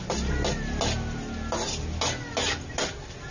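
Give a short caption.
A spatula stirring onion and garlic sautéing in oil in a wok.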